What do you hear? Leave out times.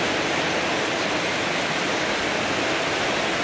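Heavy rain pouring steadily.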